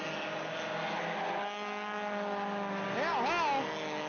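Engines of several front-wheel-drive compact race cars running at steady pitch around a short oval track. Near the end a wavering note rises and falls.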